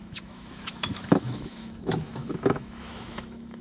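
A hooked black bass flapping and slapping against an inflatable boat's tube and gear, five or so sharp knocks over a steady low hum.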